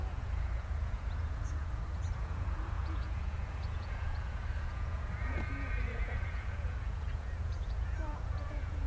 Back Ln, York, UK - Ryedale Show ... sheep dog trials ...
Sheep dog trials ... open lavaliers clipped to sandwich box ... background noises a plenty ... and plenty of comeby and stop there ...